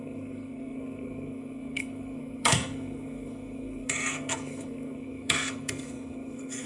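Metal spoon stirring onion skins in a stainless steel pot of dye water, clinking and scraping against the pot five or six times, loudest about two and a half seconds in. A steady low hum runs underneath.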